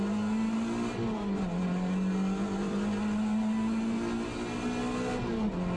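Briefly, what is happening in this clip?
Suzuki Swift GTi rally car's 1.3-litre twin-cam four-cylinder engine at high revs, heard from inside the cabin.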